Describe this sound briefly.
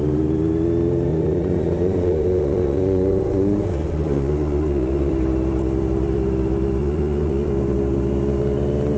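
Superbike engine running at a steady, even pitch while riding.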